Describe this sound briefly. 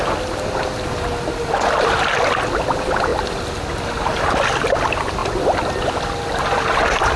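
Steady, slightly wavering whine of a battery fish-shocker's inverter.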